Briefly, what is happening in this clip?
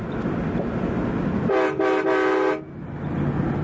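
Nathan Airchime K5LA five-chime air horn being tested as a freshly installed unit, sounding a full chord. It gives a short blast.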